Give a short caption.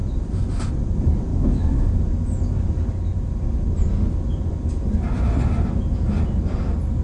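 Resistance-controlled JR West 103 series (3550 subseries) electric train running: a steady low rumble from the wheels and running gear.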